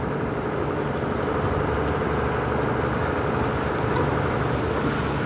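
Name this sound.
engine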